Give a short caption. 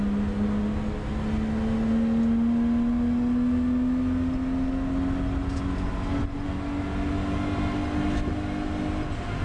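BMW E30 325i's straight-six engine at full load, heard from inside the stripped cabin with road and wind noise.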